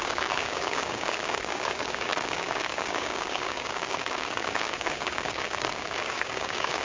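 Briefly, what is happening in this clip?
Heavy rain falling on the road and the waiting cars, a steady hiss.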